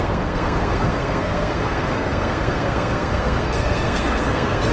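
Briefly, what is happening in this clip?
Steady city street noise, a continuous roar of traffic.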